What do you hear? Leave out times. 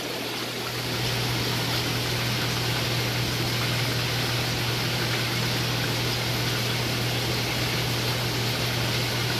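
Steady rush of water running through an aquarium system's plumbing, with a low steady pump hum.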